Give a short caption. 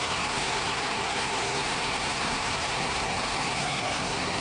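Supercharged LT5 V8 of a C7 Corvette ZR1 running at low revs while the car coasts down on a chassis dynamometer after a power run, tyres and rollers spinning down. A steady loud running noise with a whine that slowly falls in pitch as the level gradually eases off.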